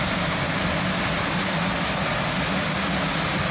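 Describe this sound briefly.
Istobal M12 rollover car wash at work: Carlite brushes spinning against the car's sides and roof with water spray and the machine's motor hum, a steady even rush as the gantry travels along the car.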